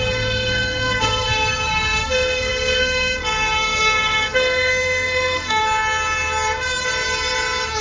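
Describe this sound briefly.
Two-tone sirens on fire-service vehicles sounding the European "pin-pon".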